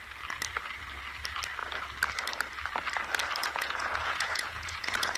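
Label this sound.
rain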